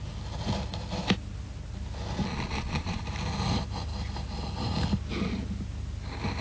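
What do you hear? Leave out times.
Bent carving gouges paring wood under hand pressure.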